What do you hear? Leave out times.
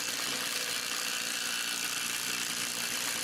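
DeWalt cordless impact driver running steadily, driving the castle nut down on a VW Beetle axle stub against the hub.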